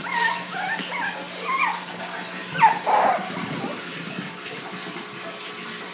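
Bichon Frise puppies whimpering and yipping in short, high, squeaky calls, with one louder yelp falling in pitch a little after two and a half seconds in.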